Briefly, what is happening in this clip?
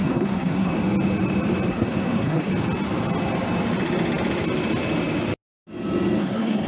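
Jet airliner turbines running on the airport apron.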